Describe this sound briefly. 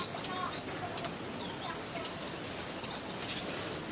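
A bird chirping.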